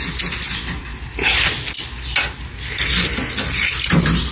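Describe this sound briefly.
Scattered light metallic clicks and clinks, a few sharper than the rest, spread irregularly over a faint steady background noise.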